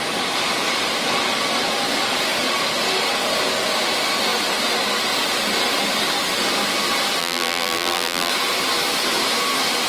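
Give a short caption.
Steady loud hiss of steam from the Peppercorn A1 Pacific steam locomotive 60163 Tornado as it runs slowly into the platform, with no exhaust beat.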